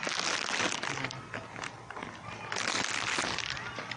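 Two short bursts of crackly rustling close to the microphone, the first about half a second in and the second about three seconds in.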